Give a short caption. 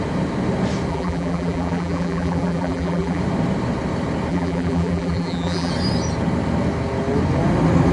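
Cabin sound of a 1999 NovaBus RTS transit bus, its Cummins ISC diesel engine and ZF automatic transmission running steadily.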